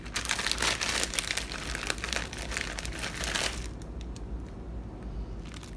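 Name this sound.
plastic bag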